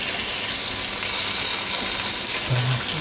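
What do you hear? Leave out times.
Bacon strips frying in a pan, sizzling steadily.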